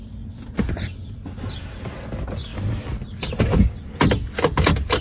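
Jeep SRT8 door being handled and shut: a click about a second in, some rustling, then a run of sharp knocks and clicks, the two loudest about four and five seconds in.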